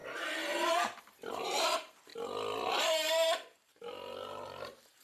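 Pigs squealing loudly for feed at feeding time: about four drawn-out squeals, the fourth lower and rougher.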